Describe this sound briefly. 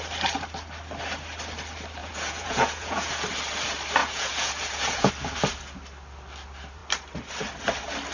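Handling noises from a shoebox and its packaging: scattered light taps, knocks and rustling, over a steady low hum.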